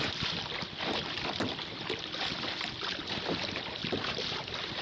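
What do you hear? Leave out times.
Water splashing and slapping against a small boat's hull as it moves through choppy water, with wind buffeting the microphone. Many sharp splash ticks sit over a steady rush.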